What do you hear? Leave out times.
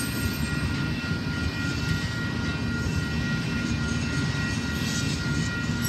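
Freight train of tank cars, covered hoppers and autorack cars rolling past at steady speed: a steady low rumble of wheels on rail, with a faint steady high-pitched tone over it.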